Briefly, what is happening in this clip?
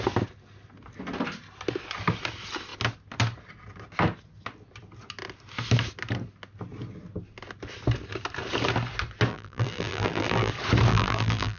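Plastic hot glue guns and their power cords knocking and clattering onto a cutting mat on a wooden desk as they are tipped out of a cloth bag and shuffled around by hand: a string of irregular thunks and rattles.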